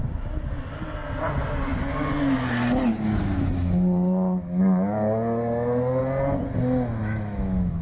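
Rally car engine revving hard as it accelerates past, its pitch climbing and dropping through the gears, with a short break at a gear change about halfway through.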